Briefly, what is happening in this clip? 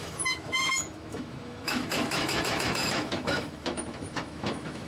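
Excavator-mounted hydraulic breaker hammering the concrete deck in rapid blows, in several separate stretches, over the running excavator and the clatter of broken concrete.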